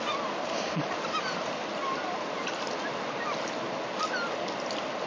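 Gulls giving short calls here and there over the steady rush of a flowing river, with a brief low thump about a second in.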